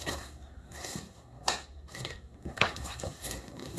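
Paper dollar bills being handled and put down: light rustling of the bills, with a few sharp clicks or snaps spread through.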